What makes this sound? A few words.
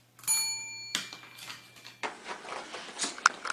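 bell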